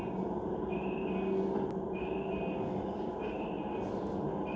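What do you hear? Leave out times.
Airport crash tender's engine and road noise from inside its cab as it drives, played back through a TV's speaker.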